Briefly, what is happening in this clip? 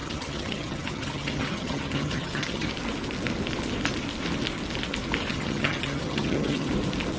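Heavy rain falling steadily, a dense even hiss with many separate drops ticking close by.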